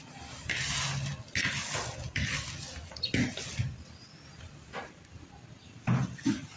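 Hands pressing and working risen yeast dough in a plastic bowl, with soft squishing and rustling and a few sharp knocks.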